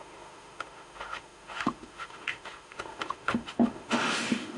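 A plastic DVD case and its cardboard slipcover being handled: scattered clicks and taps, and a short sliding scrape a little past three and a half seconds in as the case goes into the slipcover.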